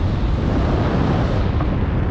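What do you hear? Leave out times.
Steady wind rushing over the camera microphone during a descent under an open parachute canopy.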